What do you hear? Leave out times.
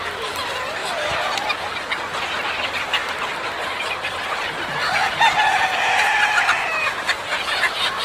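A large flock of chickens clucking continuously, many birds at once.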